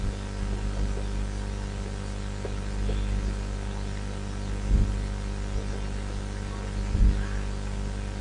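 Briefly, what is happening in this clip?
Steady low electrical mains hum in the recording.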